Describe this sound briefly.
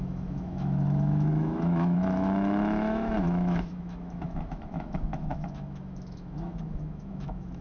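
BMW M4's S55 twin-turbo straight-six, with a downpipe and stage 1 MHD pops-and-bangs tune, heard from the open-top cabin.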